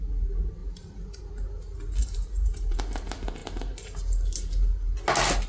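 Hands working toy packaging: small plastic clicks and crinkles, a quick run of them about two and a half seconds in, then one louder crinkling rustle about four and a half seconds in.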